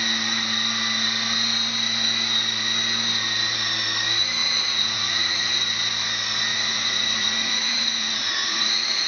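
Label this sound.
RC helicopter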